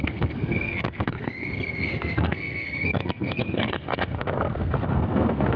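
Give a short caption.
Wind buffeting the microphone over the road noise of a moving vehicle.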